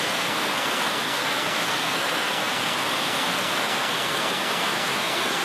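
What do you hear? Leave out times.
A small waterfall's white water cascading over rocks: a steady rush.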